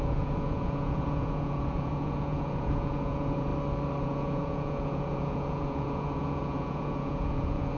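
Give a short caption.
Air compressor running steadily with a constant low hum.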